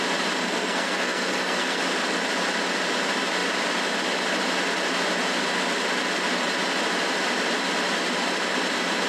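A steady, even hiss of noise with nothing deep in it and no breaks or changes.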